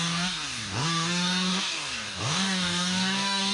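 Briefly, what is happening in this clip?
Petrol chainsaw running, repeatedly revved up to full throttle for short cuts through branches of a felled tree and dropped back each time.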